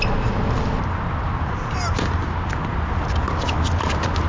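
A few sharp knocks of a tennis ball being struck and bouncing during play, the loudest about two seconds in, over a steady low hum.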